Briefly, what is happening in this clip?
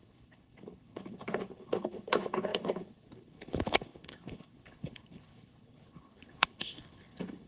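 Close handling noise of small toy figures and a small wooden box.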